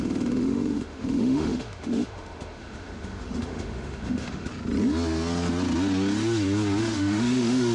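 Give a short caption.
300 cc two-stroke dirt bike engine revving up and down under constant throttle changes, with short drops in between.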